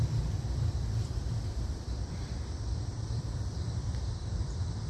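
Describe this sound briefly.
Outdoor ambience: a steady low rumble of wind on the microphone, with a faint high background hiss.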